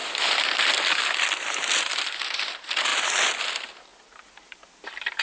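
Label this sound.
paper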